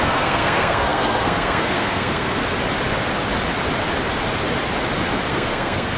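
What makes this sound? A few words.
river water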